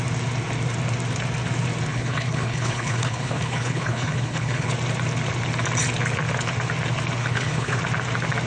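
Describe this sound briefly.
A pot of water or broth boiling for ramen: a steady low hum with scattered small pops and ticks of bubbling.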